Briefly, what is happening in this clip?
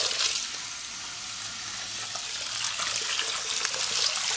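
Water from a pull-out sink sprayer running over a shaved scalp and splashing into a shampoo basin: a steady spray with small irregular splashes.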